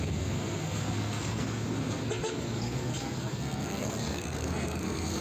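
Diesel engine of a Mitsubishi Fuso 6x2 tanker truck running with a steady low rumble as the truck drives slowly past, with road traffic behind it.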